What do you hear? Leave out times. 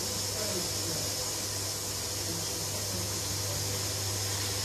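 Old front-loading washing machine running, a steady low hum from the machine with water and laundry sloshing in the drum.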